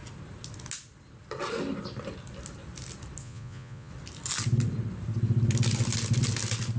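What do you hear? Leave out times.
Plastic wrapping crinkling and crackling as it is cut and peeled off a spool of MIG welding wire, with sharp clicks early on from a box cutter.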